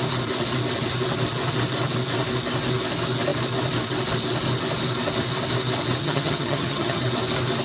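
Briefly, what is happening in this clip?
Dayton power hacksaw running, its blade stroking back and forth through metal round stock, cut dry without cutting oil. A steady, unbroken machine sound.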